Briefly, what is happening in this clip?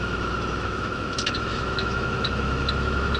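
Iveco lorry heard from inside its cab while driving: a steady diesel engine hum with road noise.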